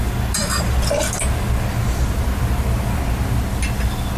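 Suntory gin poured from the bottle into a glass over ice cubes: a few short splashes and clicks in the first second and a half, over a steady low hum.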